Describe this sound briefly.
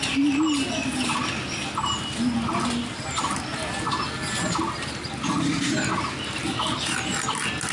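Birds calling.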